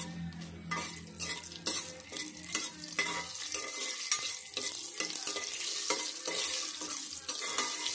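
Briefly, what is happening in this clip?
Whole spices sizzling in hot oil in a stainless steel pot while they are stirred, with a utensil clicking and scraping against the metal.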